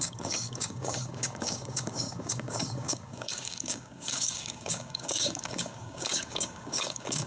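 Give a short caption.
Plastic mechanism of a Hot Wheels car wash playset being worked by hand, turning the foam-roller wash tube.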